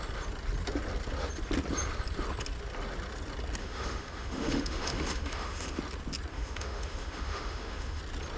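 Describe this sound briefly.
Bicycle ride heard from the bike: wind rumbling on the microphone over rolling noise.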